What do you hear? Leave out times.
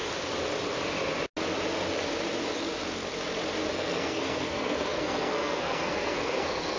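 Go-kart engines running and revving in an indoor karting hall, a steady echoing mechanical din with karts coming and going.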